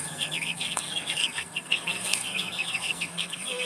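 A flock of young meat and layer chicks peeping without a break: a dense chorus of short, high, falling peeps from many birds at once.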